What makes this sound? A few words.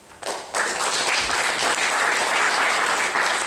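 audience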